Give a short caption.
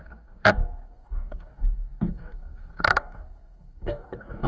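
Close handling noise on a bike-mounted camera while the bicycle is stopped.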